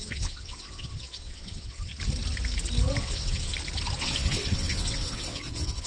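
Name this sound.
water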